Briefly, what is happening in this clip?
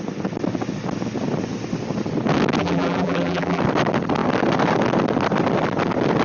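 Small motorboat under way at speed.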